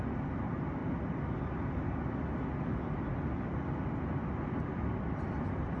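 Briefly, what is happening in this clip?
Steady cabin noise of an airliner in cruise flight: an even rush of engine and airflow noise heard from inside the cabin, with a couple of faint clicks.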